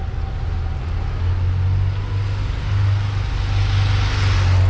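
Car driving on a rain-wet road: a steady low engine and road rumble, with a hiss of tyres on wet tarmac that swells up about three seconds in and peaks near the end.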